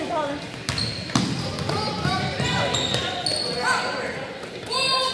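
Basketball bouncing on a hardwood gym floor, a few sharp thuds, under voices of players and spectators echoing in a large gym.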